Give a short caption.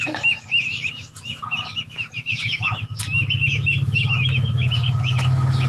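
Birds chirping in a steady run of quick, high chirps.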